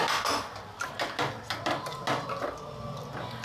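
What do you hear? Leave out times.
Wooden spatula knocking and scraping against a stainless steel pot while stirring rice in coconut milk.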